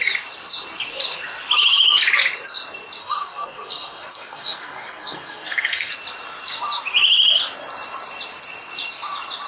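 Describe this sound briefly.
Birds chirping and calling over and over.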